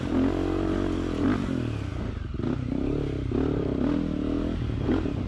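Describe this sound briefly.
Off-road dirt bike engine being ridden hard.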